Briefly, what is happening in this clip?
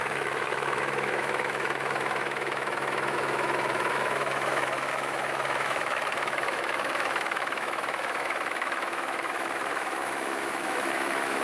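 Helicopter flying low overhead.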